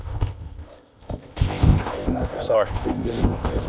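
Wind rumbling on the microphone, with a man's voice coming in about two seconds in.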